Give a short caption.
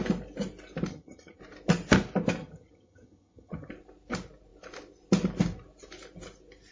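Irregular clicks, knocks and light rattles of hands handling an LED TV's circuit board, plugging cable connectors into it and seating the board in the metal chassis.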